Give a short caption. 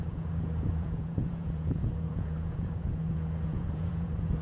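Outboard engine of a small motorboat running at steady cruising speed.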